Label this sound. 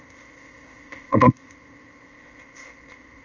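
beep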